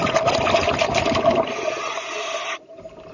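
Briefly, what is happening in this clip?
Scuba diver breathing underwater through a regulator.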